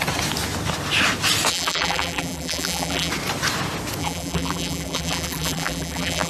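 Pages of a paperback book being handled and leafed through: soft paper rustles and flicks, busiest around a half to one and a half seconds in.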